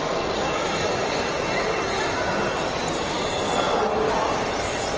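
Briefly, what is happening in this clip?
Radio-controlled drift cars' electric motors whining, rising and falling in pitch as the cars accelerate and slide, over a crowd's murmur.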